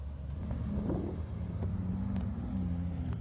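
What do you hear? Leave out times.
Ferrari 458 Italia's V8 engine running at a steady pitch.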